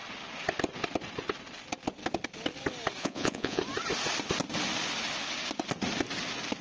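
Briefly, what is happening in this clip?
A fireworks display going off: a rapid, nearly continuous series of sharp bangs and crackles, with people's voices underneath.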